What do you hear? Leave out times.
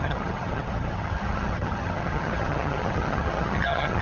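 Road noise inside a moving car: steady tyre and engine noise.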